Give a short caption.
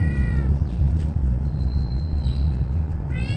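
Kitten meowing, the cries of a hungry kitten.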